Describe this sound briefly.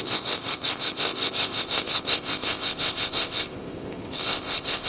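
Small wire brush scrubbing corrosion off the metal mounting tabs of an ignition stator coil, to give the coil a clean ground connection. It goes in fast back-and-forth strokes in several bouts with short pauses between them.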